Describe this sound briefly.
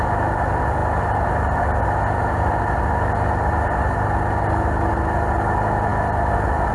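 Jet boat engine running steadily while the boat is under way, heard from the boat's own bow.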